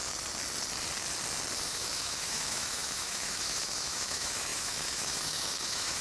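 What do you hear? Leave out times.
Oil and a beef patty sizzling steadily on a hot flat-top griddle, with shredded cheese being sprinkled into the hot oil around the patty.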